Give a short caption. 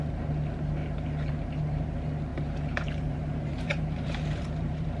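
A steady low hum runs throughout, with scattered light clicks and taps of a plastic fork against a plastic takeaway tray while food is eaten.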